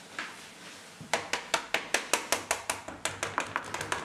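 Fork pricking pizza dough spread in a metal baking tray: a fast run of sharp taps, about six a second, starting about a second in.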